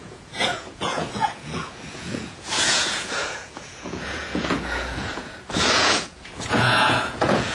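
A man's rough, noisy breaths and snorts in several short bursts, loudest about five and a half and six and a half seconds in.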